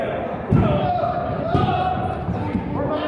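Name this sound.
wrestling ring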